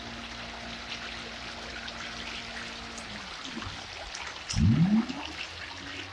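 Water splashing and churning as densely crowded red tilapia thrash at the surface of a biofloc tank. A faint steady hum fades out about halfway, and a loud low sound sliding in pitch comes about four and a half seconds in.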